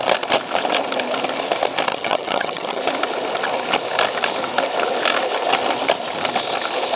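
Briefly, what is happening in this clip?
A Plarail toy train's small battery motor and gearbox running steadily, heard up close from on board. Its plastic wheels rattle along the plastic track, with frequent irregular clicks.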